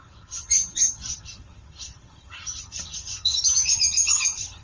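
Small birds chirping, with short high calls scattered throughout and a dense run of rapid twittering a little past halfway.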